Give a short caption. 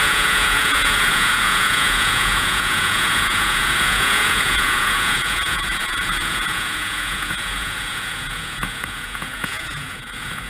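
2002 Yamaha SX Viper 700 snowmobile's three-cylinder two-stroke engine running on the trail, recorded from the rider's helmet.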